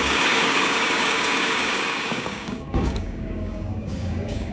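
Electric food processor running, chopping garlic cloves and green herbs with oil into a seasoning paste; the noise slowly dies away over about three seconds. A single knock follows as the bowl is handled.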